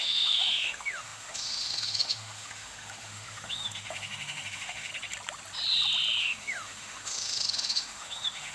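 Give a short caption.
A shallow stream running over rocks, with repeated high-pitched animal calls over it.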